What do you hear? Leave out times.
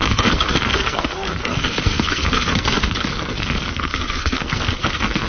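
Specialized Enduro Evo mountain bike descending a dry, rocky dirt downhill trail, heard on a GoPro: continuous tyre rumble over dirt and stones, with the bike rattling and wind on the microphone.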